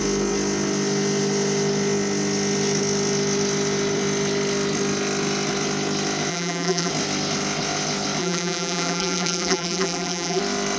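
Kärcher washing (spray-extraction) vacuum cleaner running steadily, a hum under a rushing hiss, as its upholstery nozzle is drawn over the wet sofa fabric to extract the cleaning solution.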